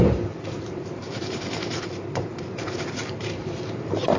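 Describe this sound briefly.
Kitchen utensils and dishes clinking and knocking.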